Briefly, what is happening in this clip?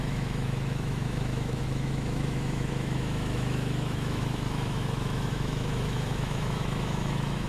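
Small engine of an off-road go-kart running steadily as it drives along a dirt trail.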